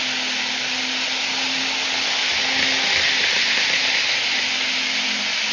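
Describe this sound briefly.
Model railway train of the Wide View Shinano limited express running past at high speed.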